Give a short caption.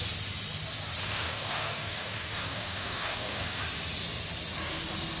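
Pressurised spray hissing steadily as a fine mist of petrol wash is sprayed over a car's engine bay, under a low rumble.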